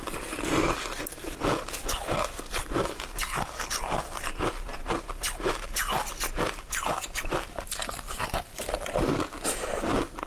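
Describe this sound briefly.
Ice coated in matcha powder being bitten off in chunks and crunched between the teeth: dense, irregular cracking and crunching with chewing.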